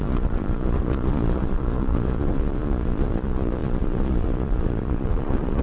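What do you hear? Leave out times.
Steady wind rush on the microphone over the hum of a Kawasaki Versys 650 parallel-twin motorcycle cruising at constant highway speed.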